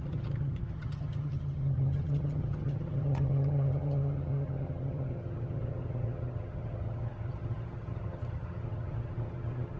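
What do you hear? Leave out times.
Subaru WRX STI's turbocharged EJ20 flat-four engine and exhaust pulling the car uphill, heard from outside the car. The engine note is steady, with its pitch dipping and climbing again a few times.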